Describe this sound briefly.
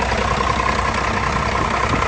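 1989 12-valve Cummins 5.9-litre inline-six diesel idling steadily.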